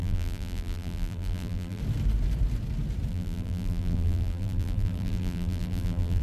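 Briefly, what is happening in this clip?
A vehicle driving on a highway in rain: a steady low rumble of road and engine noise, with the hiss and patter of rain over it.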